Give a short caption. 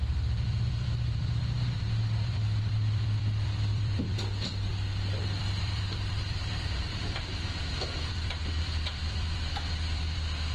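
A bus engine running with a steady low hum.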